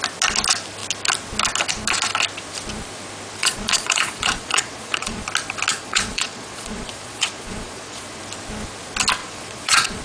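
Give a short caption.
Java sparrow bathing in a shallow plastic dish of water: short bouts of splashing and wing-flicking, with single sharp ticks and taps between them.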